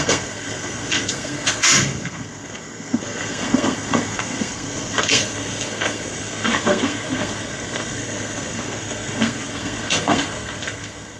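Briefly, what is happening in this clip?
A metal spoon stirring a stainless steel pot of liquid on the stove, with scattered clinks and knocks against the pot.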